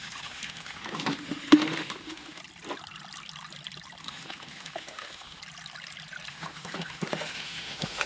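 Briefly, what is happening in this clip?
Shallow stream trickling, with splashing and pouring as water is scooped with a plastic bottle and tipped into a metal camping kettle.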